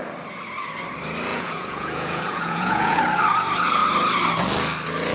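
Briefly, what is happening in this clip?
Ram pickup truck doing donuts: its engine is revved hard and held high while the rear tires squeal and skid on the asphalt, the squeal's pitch wavering as the truck swings round.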